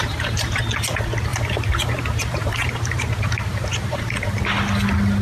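A litter of puppies eating together from a shared bowl: many small, irregular chewing clicks.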